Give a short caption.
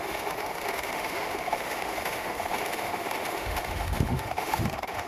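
Plastic wheels of a toy truck rolling along a rough concrete wall top as it is pushed by hand, a steady rattling scrape.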